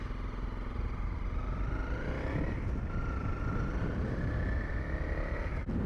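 Honda CRF250L's single-cylinder engine pulling as the motorcycle rides. Its pitch rises, drops at a gear change about two and a half seconds in, then rises again.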